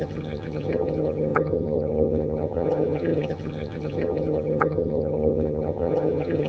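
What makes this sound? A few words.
water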